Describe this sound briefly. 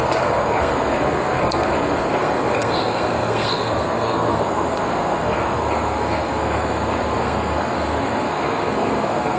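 Outdoor ambience: a steady low rumble of distant vehicles that swells and eases, with a faint, quick, regular high chirping running over it.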